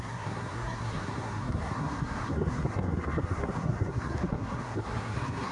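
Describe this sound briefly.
Steady road and engine noise of a car driving at speed, heard from inside the car.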